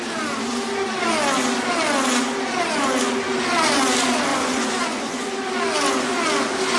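IndyCars' twin-turbo V6 engines passing one after another at speed. Each car is a high engine note that falls steeply in pitch as it goes by, about one a second, over a steady drone from the rest of the field.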